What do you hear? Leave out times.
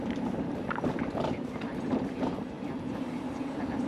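Bicycle rolling along a paved cycle path: a steady rush of tyre and wind noise with frequent small rattles and clicks from the bike.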